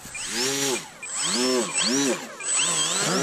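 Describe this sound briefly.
The electric motor and propeller of a small RC seaplane, an 1100 kV motor, taxiing on grass while being turned around.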